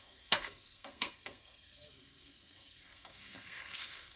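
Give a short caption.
Metal spoon stirring strawberries in a small stainless steel saucepan, clinking and scraping against the pan in a dozen or so sharp, irregular clicks.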